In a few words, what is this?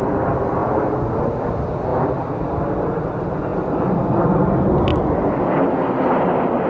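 jet engine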